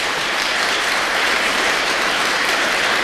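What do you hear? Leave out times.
Audience applause after a string orchestra piece ends.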